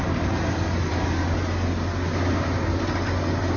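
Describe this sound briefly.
Astra heavy mining dump truck's diesel engine running steadily as the truck drives, with a constant low hum under it.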